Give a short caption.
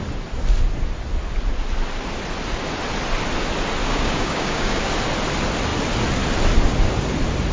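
Sea waves surging and washing against a breakwater.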